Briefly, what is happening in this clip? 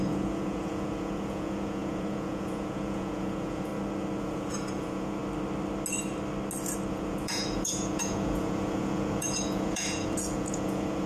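A metal fork clinking and scraping against a plate of noodles now and then.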